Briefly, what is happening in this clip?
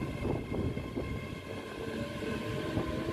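Two coupled ScotRail Class 385 electric multiple units pulling out of the station, their traction equipment giving a steady high electric whine over the rumble of wheels on the rails.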